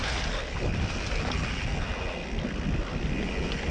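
Mountain bike rolling slowly over a dirt trail: wind buffeting the camera microphone, with the tyres on dirt and scattered small knocks and clicks from the bike rattling over bumps.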